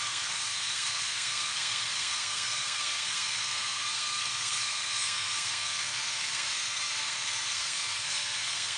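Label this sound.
machinery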